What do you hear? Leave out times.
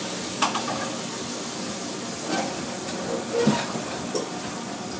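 Commercial kitchen at work: a steady hiss with several sharp clatters of kitchenware.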